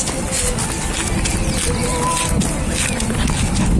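Footsteps of a few people walking on a road, irregular crisp steps a couple of times a second over a low rumble.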